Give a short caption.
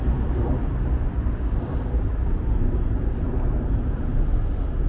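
Steady low rumble of road traffic in a city street.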